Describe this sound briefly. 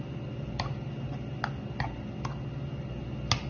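A metal spoon and a stainless steel rice bowl knocking and clinking against a heavy black soup pot as rice is tipped in and stirred through the soup.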